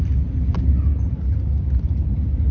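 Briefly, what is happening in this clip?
Cat eating dry kibble from a plastic tub, with scattered crunching clicks, over a steady low rumble.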